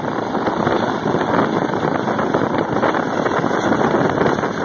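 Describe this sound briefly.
Helicopter turbine engine and rotor running steadily as the helicopter hovers low and sets down on the pad.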